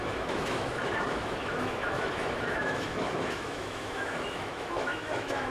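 Ohmi Railway 900 series electric train (car MoHa 901, a rebuilt Seibu 101 series) running between stations, with steady running noise and the wheels clacking irregularly over rail joints.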